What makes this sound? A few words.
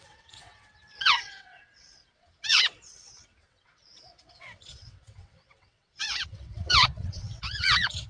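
jungle babbler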